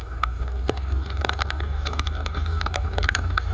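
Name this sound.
rain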